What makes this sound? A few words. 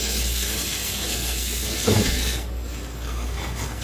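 water spray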